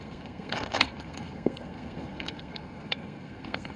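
Footsteps crunching on the gravel ballast of a railway track, a step about every two-thirds of a second, the loudest about a second in.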